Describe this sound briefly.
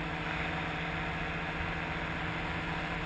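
Engine of an open-cockpit ultralight aircraft running steadily in flight, at an even pitch, with wind noise rushing over the microphone.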